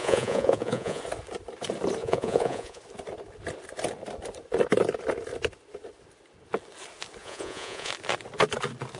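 Ice and slush in a fishing hole being broken up and scraped out with a short-handled hand tool: irregular crunching, scraping strokes with sharp clicks, pausing briefly about five and a half seconds in.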